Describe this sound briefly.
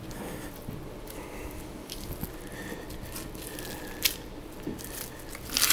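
Boning knife cutting and hands pulling at a dry-aged beef chuck roll to strip off the paddywhack: small scattered clicks and scrapes of blade and meat.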